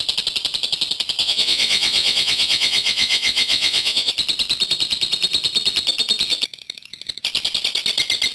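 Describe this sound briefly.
Lovebird giving its long 'ngekek' chatter.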